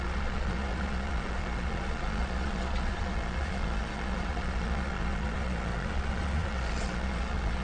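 Steady low electrical hum with an even hiss: background room tone with no speech.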